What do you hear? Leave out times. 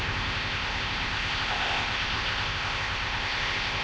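Cabin noise of a Cessna 172 on final approach: the piston engine and propeller drone steadily at reduced approach power, under a steady rush of wind over the airframe.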